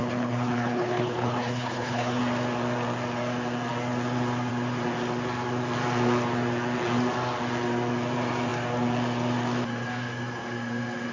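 A leather scraping and stretching machine ('ras întins') with a rotating bladed cylinder, running with a loud, steady hum while a dried sheepskin is fed through it. About nine and a half seconds in, the hiss thins and a thin higher whine comes in.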